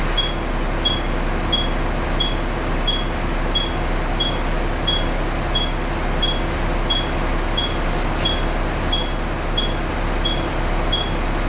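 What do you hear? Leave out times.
Onboard sound of a Volvo B7TL double-decker bus's six-cylinder diesel engine running.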